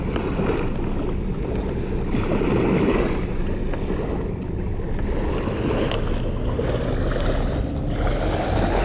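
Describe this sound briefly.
Small waves lapping on a sandy shore, with wind on the microphone.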